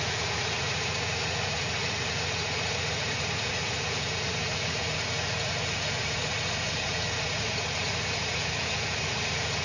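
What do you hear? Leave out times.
A 2006 GMC Sierra 1500's 4.3-litre V6 gas engine idling steadily, heard up close in the open engine bay.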